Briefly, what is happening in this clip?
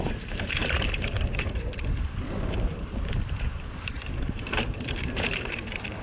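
Mountain bike riding along a dirt trail: a steady low rumble of tyres and rolling, with frequent sharp clicks and crackles from the tyres and the bike over the rough ground.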